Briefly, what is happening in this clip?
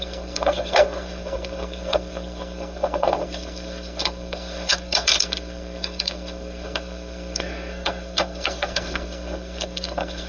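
A screwdriver clicking and tapping against a CD player's metal chassis and drive mechanism as its mounting screws are taken out. The sharp clicks and small knocks come at irregular intervals over a steady low hum.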